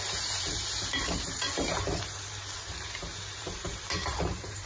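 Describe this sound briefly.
Meat pieces with onion and ginger sizzling in oil in a wok.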